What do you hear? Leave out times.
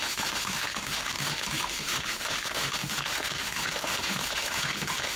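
Wire whisk beating egg custard in a stainless steel bowl, its wires clicking and scraping quickly and continuously against the metal, while hot milk is poured in slowly to temper the eggs.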